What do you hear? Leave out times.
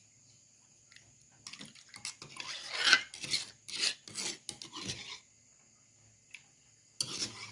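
Metal ladle stirring and scraping liquid in an aluminium pot: irregular bursts of sloshing, scraping and clinks against the metal, with short quiet gaps between strokes.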